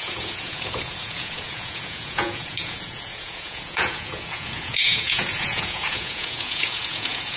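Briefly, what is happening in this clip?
Marinated chicken leg pieces frying in oil in a large frying pan: a steady sizzle and crackle.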